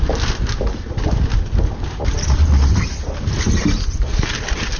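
Luggage trolley loaded with a plastic-wrapped kayak being hauled up a flight of steps: irregular knocks and clatters as the metal trolley and kayak bump against the stairs and walls, with a heavy thump near the end.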